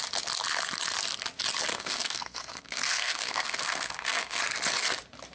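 Foil wrapper of a trading-card pack crinkling and tearing loudly as it is pulled open by hand, stopping about five seconds in. It is followed by quieter handling as the stack of cards is drawn out.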